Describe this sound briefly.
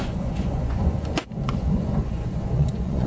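A steady low rumble with scattered light clicks and taps from a window air conditioner's plastic housing and fan parts being handled during reassembly.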